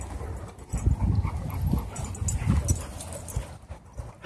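Dogs making short vocal noises while crowding close to the microphone, several of them between about one and three seconds in, over a low rumble on the microphone.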